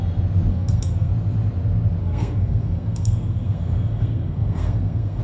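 A few scattered computer mouse clicks, some in quick pairs, over a steady low hum.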